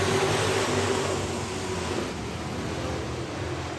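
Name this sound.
race cars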